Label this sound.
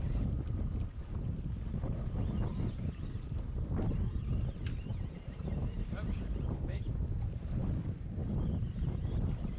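wind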